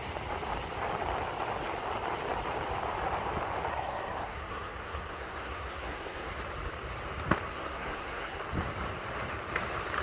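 Steady rush of ocean surf breaking on the shore, an even hiss with no single wave standing out. About four and a half seconds in, the lower part of the rush drops away suddenly. A sharp click sounds about seven and a half seconds in, and two faint ticks follow near the end.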